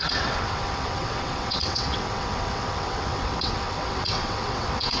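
Computer mouse clicks, about ten short sharp clicks coming singly and in quick pairs and threes, over a faint steady electrical hum.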